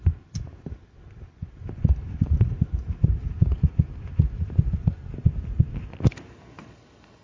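Hands working a wiring loom and hose back into place in a car's engine bay, right up against the microphone: irregular low thuds and rubbing with a few sharper clicks, stopping about six and a half seconds in.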